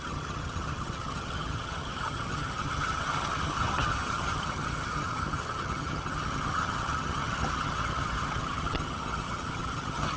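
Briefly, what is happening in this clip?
Water rushing down a water slide under an inflatable ride tube: a steady watery hiss with a constant higher-pitched ring in it. A few sharp clicks or knocks come through, about six in all.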